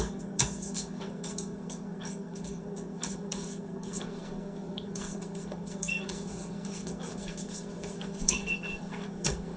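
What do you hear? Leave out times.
A utensil clicking and tapping irregularly against a mixing bowl as eggs and heavy cream are beaten into a custard, over a steady low hum.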